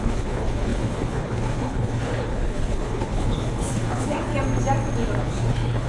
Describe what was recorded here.
(binaural recording) walking around grocery store and the shopping mall. passing by refrigerator, escalators, hairdressers, restaurants, laundry. roland r-07 + luhd PM-01 bins)